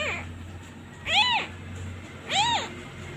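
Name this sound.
kitten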